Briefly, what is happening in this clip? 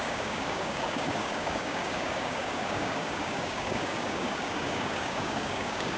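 Steady rush of a flowing river.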